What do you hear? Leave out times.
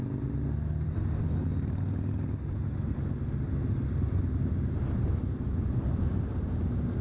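Honda Valkyrie F6C's flat-six engine running at low road speed, with wind noise over the microphone.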